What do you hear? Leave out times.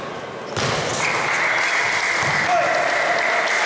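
Table tennis rallies: a celluloid-type ball clicking off the bats and bouncing on the table in quick series of sharp taps, echoing in a large sports hall.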